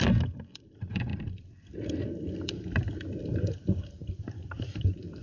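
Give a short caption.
Muffled underwater water noise picked up by a submerged camera: uneven swells of sloshing and gurgling, with scattered sharp knocks and clicks.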